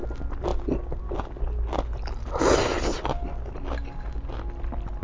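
Ramen noodles in crab stew broth being slurped and chewed. There is a loud slurp at the start and another, longer one about two and a half seconds in, with wet chewing clicks between.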